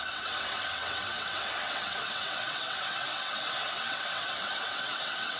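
Metal lathe running and cutting a steel workpiece, the tool peeling off swarf, a steady mechanical whirr with a constant high tone through it.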